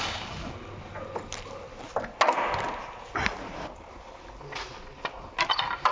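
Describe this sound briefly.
Hand ratchet clicking in irregular runs, with metal tools clinking and knocking against steel parts as fasteners are undone under a car.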